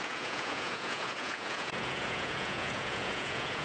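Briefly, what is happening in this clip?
Hail on the roof, so loud, clattering as a dense, rapid patter.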